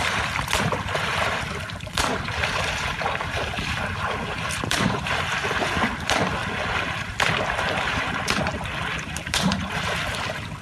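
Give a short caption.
Water sloshing and splashing as a man wades through a shallow pond.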